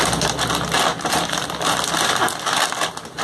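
Thin plastic courier mailer bag crinkling and crackling as hands grip and twist it, a dense rustle that runs on without a break.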